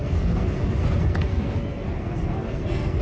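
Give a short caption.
New York City Subway 7 train heard from inside the car as it runs along elevated track: a steady rumble of wheels on rails.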